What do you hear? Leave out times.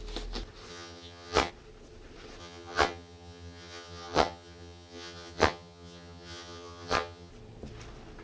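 Kitchen handling noises on a plastic cutting board: scattered light clicks.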